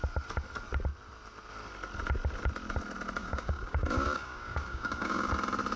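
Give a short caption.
Kawasaki KDX220's two-stroke single-cylinder dirt bike engine, heard from the bike itself, its pitch rising and falling as the throttle is worked along a rough trail. The bike's chassis rattles and knocks over the bumps.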